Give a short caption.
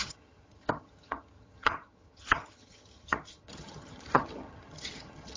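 A bowl of bibimbap being dressed and stirred.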